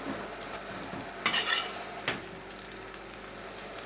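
Garlic-and-parsley butter sizzling in a frying pan, with a metal spoon knocking and scraping as fried dumplings are lifted out and set on plates. A short sharp scrape a little past halfway is the loudest sound.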